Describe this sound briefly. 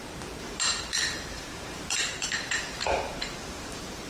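Kitchen utensils and dishes clinking and tapping: a dozen or so light, irregularly spaced clinks.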